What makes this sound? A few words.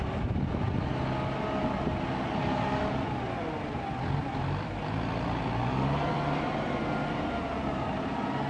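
truck engine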